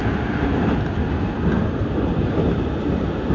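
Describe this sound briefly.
JR Central 313 series electric train running, heard from inside its front car: a steady rumble of wheels on rail, with a faint steady whine above it and a few light clicks.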